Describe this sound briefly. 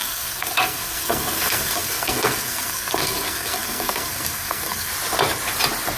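Shell-on lobster pieces sizzling as they sauté in hot olive oil in a stainless steel pot while a wooden spoon stirs them. Steady frying hiss, with scattered sharp clicks and knocks throughout.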